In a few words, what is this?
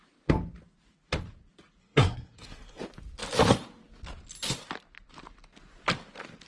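tractor engine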